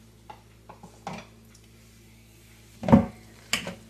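A wire potato masher is pushed into boiled potatoes in a stainless steel pot, giving a soft thud with a metallic clink about three seconds in and a shorter one just before the end. A few faint ticks come before them.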